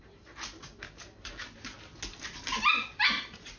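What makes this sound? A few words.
puppy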